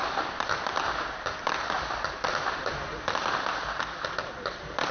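Fireworks crackling: rapid, irregular sharp cracks and pops, several a second, over a steady hiss.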